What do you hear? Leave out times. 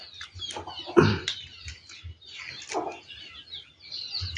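Chickens and small birds calling: a steady stream of short, high, falling chirps.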